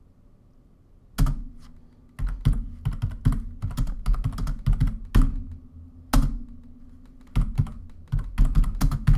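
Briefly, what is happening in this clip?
Typing on a computer keyboard.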